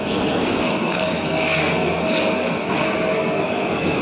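A steady mechanical drone with a constant mid-pitched whine running under it, a machine hum such as building machinery.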